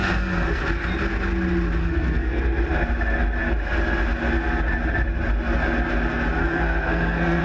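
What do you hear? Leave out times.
Austin-Healey Sprite / MG Midget ('Spridget') race car's engine at racing speed, heard from an open cockpit with wind buffeting the microphone. The engine note climbs and drops several times as the driver changes gear and lifts for corners.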